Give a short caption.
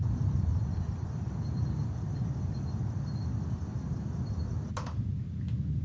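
Laptop keyboard being typed on, quick runs of key clicks over a steady low rumble.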